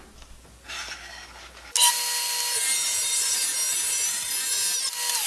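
Table saw starting up about one and a half seconds in and running with a steady high whine while ripping a thin poplar strip with a push stick. Near the end the sound starts to fall away as the saw is switched off.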